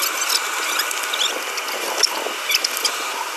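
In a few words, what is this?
chirping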